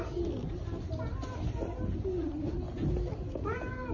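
Voices talking, their pitch rising and falling, with no single clear word.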